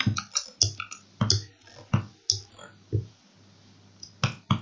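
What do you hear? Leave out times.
Razer Huntsman Mini 60% keyboard with optical switches being typed on in fast gaming key presses: quick runs of sharp clicks broken by short pauses. A faint steady low hum runs underneath.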